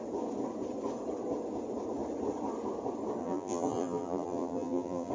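Cabin running noise of a KRL Commuter Line electric train in motion: a steady rumble with a few light clicks from the wheels and carriage, one sharper click about two-thirds of the way through.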